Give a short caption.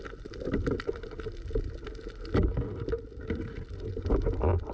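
Underwater sound picked up by a submerged camera: muffled low rushing and gurgling of water.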